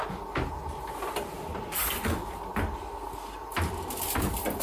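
Kitchen drawers and cupboard doors being pulled open and pushed shut, with things rattling and knocking inside them: a string of about five sharp knocks, the loudest near the end.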